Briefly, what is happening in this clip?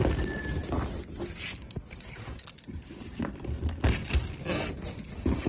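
Box cutter slitting and scraping through plastic packing tape on a cardboard box, with crinkling of the tape and cardboard in faint, irregular strokes.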